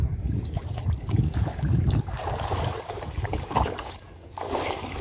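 Seawater sloshing and splashing around a person wading chest-deep, with wind rumbling on the microphone. There is a brief quieter moment about four seconds in.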